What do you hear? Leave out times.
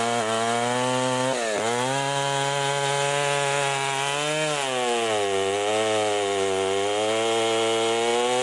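Large gas chainsaw cross-cutting a thick white oak log.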